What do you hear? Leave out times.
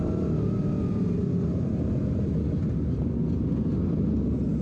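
Motorcycle engine running steadily while under way.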